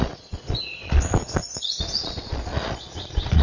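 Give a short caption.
Forest birds chirping and trilling, with irregular low thumps and rustles of feet shifting on dry leaf litter.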